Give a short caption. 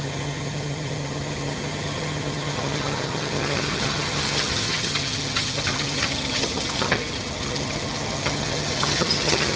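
Yanmar ViO55 mini excavator's diesel engine running steadily under hydraulic load as the ditching bucket digs wet sand and silt, its note shifting as the boom works. Water splashing and sloshing comes through a few times as the bucket scoops and lifts out of the pond.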